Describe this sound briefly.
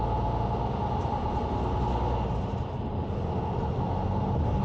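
Mercedes-Benz Citaro C2 LE bus under way, heard inside the cabin from the rear seats: steady engine drone and road noise from the ZF EcoLife automatic drivetrain.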